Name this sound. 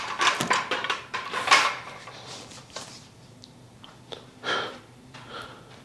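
barbell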